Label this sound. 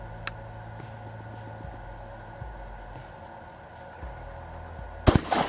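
shotgun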